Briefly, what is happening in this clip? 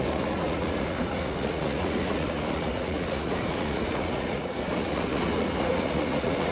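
Long train of steel coal hopper wagons rolling past: a steady rumble and clatter of wheels on rail joints, with a faint high wheel squeal on the curve.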